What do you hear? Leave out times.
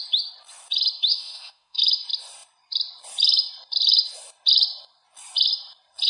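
Sparrow chirping.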